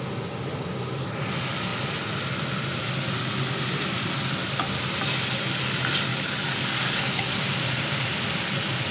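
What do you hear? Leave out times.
Sliced cucumber, carrot and mushroom sizzling as they stir-fry in a nonstick pot, with a wooden spatula scraping and tapping against the pan as they are turned.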